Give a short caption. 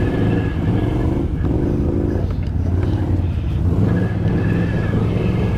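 Can-Am Outlander XMR ATV's V-twin engine running hard under load, its revs rising and falling as the quad pushes through deep mud and water.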